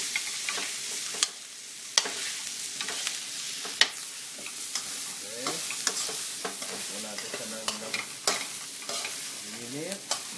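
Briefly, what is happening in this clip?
Deep-fried shrimp being stir-fried in a hot steel wok: oil sizzling steadily under many irregular scrapes and clanks of a metal spatula against the wok.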